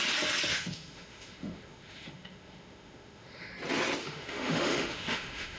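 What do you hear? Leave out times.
Bathroom basin tap running.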